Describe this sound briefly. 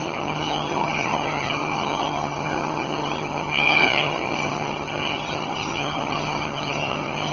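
Twenty-eight parrots (Australian ringnecks) giving soft, scattered chattering calls.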